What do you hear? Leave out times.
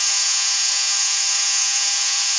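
Metal lathe running steadily with a high motor whine, in two stretches that start and stop abruptly with a short break between them. A few faint clicks before and after it.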